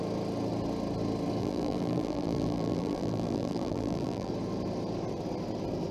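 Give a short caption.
Vintage 50cc two-stroke moped engine running under way.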